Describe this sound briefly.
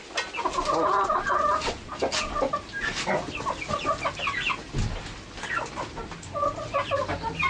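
A small flock of domestic chickens clucking as they feed, with many short sharp taps of pecking.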